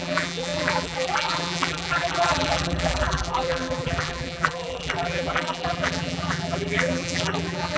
Soundscapes > Urban
Sound recorded in India where I explore the loudness produced by human activity, machines and environments in relation with society, religion and traditional culture.